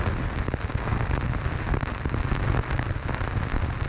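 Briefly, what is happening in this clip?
Cessna 152 cabin noise in flight: a steady drone from the engine and propeller, with many crackles of wind buffeting the microphone.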